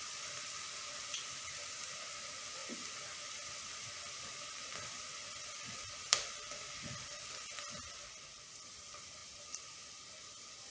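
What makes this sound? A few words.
frying food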